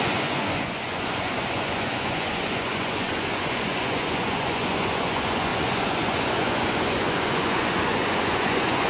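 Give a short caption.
Mountain stream rushing over rocks.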